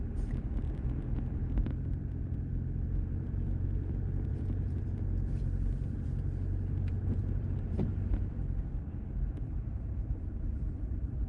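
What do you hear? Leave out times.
Steady low rumble of a car driving, engine and road noise heard from inside the cabin.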